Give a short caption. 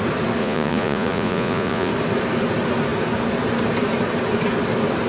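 Steady mechanical hum.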